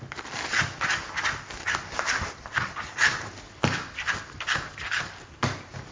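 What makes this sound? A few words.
bread dough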